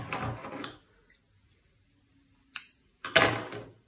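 Hands handling yarn and wooden double-pointed knitting needles. There is a soft rustle in the first second, a short sharp click a little under three seconds in, then another brief rustle.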